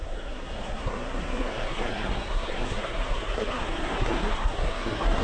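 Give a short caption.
Sea washing against the shore.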